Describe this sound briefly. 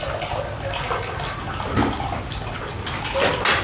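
Water pouring in a steady stream from a metal kettle into a plastic basin.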